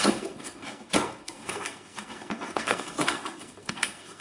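Cardboard packaging being opened and handled: rustling and scraping of cardboard flaps, with a series of sharp knocks, the loudest about a second in.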